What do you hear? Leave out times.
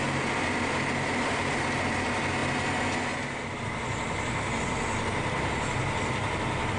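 Steady running noise of a John Deere tractor and combine in corn harvest, heard from inside the tractor cab, with steady whining tones over an engine rumble.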